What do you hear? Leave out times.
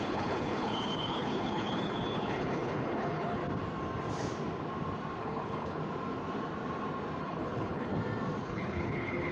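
R160A New York City subway train on the E line pulling out of the station and running away down the tunnel.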